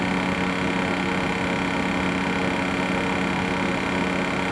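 Smith Corona PWP220 word processor running with a steady electrical hum and whir while its 2.8-inch floppy drive tries to read a disk.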